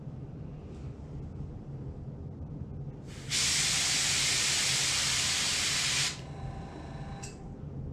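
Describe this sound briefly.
Airbrush spraying paint: two brief puffs of hiss.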